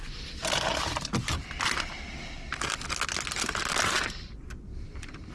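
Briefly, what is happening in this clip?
Cooking gear and small items being handled close by: an irregular string of knocks, clinks and thunks, with a few short stretches of rustling.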